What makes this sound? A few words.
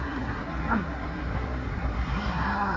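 voice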